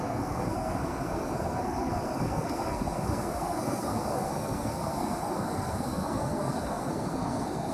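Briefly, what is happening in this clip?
A large waterfall in flood, with muddy water pouring over rock ledges: a steady, deep rush of falling water.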